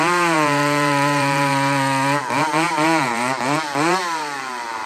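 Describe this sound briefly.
McCulloch SP81 two-stroke chainsaw at full throttle sawing through a big log, its engine note wavering under the load of the cut.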